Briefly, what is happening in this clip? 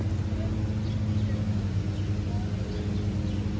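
Steady low mechanical hum, with faint short high chirps scattered through.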